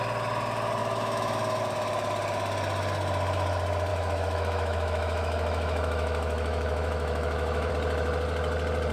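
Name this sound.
diesel engine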